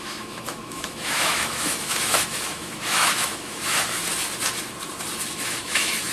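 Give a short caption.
Prosthetic suspension sleeve being rolled up over the socket onto the thigh, its material rubbing and swishing in a series of short strokes as hands pull and smooth it.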